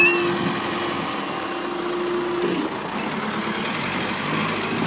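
Level crossing's two-tone yodel alarm stops just after the start, and a steady hum continues as the barriers rise, ending about two and a half seconds in. Then road vehicles, a car and a Volkswagen van, drive over the crossing with their engines running.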